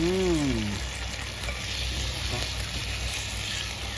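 Canned fish frying in hot oil with chili paste in a wok, sizzling steadily while a metal ladle stirs it. A brief voiced sound that rises and falls in pitch comes in the first second.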